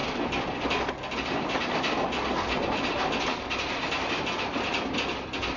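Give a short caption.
House rattling continuously during strong earthquake shaking: windows, furniture and fittings clattering over a low rumble.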